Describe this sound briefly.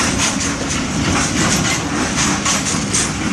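Freight train of open-top wagons rolling past close by: a steady rumble and clickety-clack of wheels over rail joints, with a constant high hiss from the wheels on the rails.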